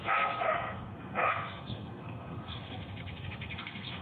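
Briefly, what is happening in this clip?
A dog barking repeatedly in bursts of three to five sharp barks.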